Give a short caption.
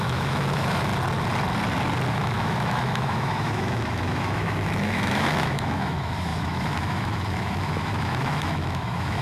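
Several demolition-derby cars' engines running hard together.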